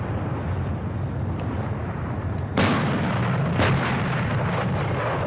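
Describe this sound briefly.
PzH2000 self-propelled howitzer's V8 diesel engine idling steadily.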